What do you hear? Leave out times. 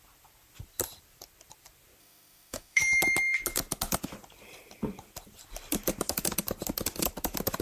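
Typing on a computer keyboard: rapid key clicks in several long bursts, with short pauses between them.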